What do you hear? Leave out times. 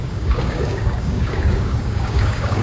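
Floodwater sloshing and swishing as someone wades through it, over a steady low rumble.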